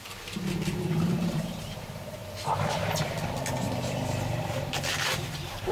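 African elephants calling: a low, steady rumble about a second long, then a longer low rumble, and a louder, higher call at the very end.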